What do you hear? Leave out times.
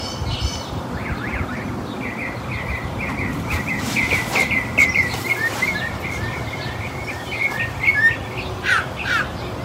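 Songbirds singing: a long run of quick repeated chirps.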